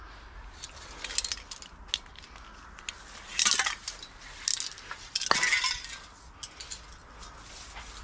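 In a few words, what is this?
spray can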